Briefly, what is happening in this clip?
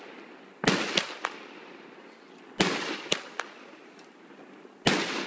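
Aerial fireworks bursting overhead.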